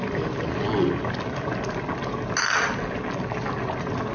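Pot of coconut-milk squash and shrimp stew simmering, a steady bubbling hiss, with one brief sharp sound about two and a half seconds in.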